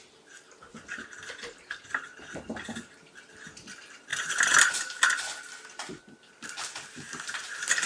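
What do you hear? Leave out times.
Kittens scampering and tussling among cat toys.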